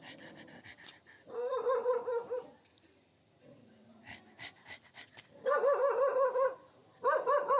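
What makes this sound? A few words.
warbling sound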